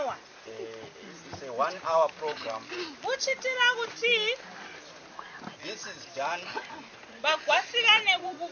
Damba Primary School, Binga, Zimbabwe - English, ChiTonga and water for the spirits...
…we are witnessing an award ceremony at Damba Primary School, a village in the bushland near Manjolo… ...the head mistress of the school speaks about the teaching, and especially on the all over use of the English language in all subject, except for ChiTonga… during her speech a women from the village begins walking around splashing water on the ground… (later I learn that this is a ritual appeasing the ancestral spirits…)
November 2012